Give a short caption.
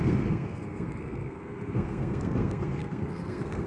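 Wind and road noise of a Zero DSR electric motorcycle being ridden along a street: a steady, loud rush heaviest in the low end, with wind buffeting the microphone and no engine note.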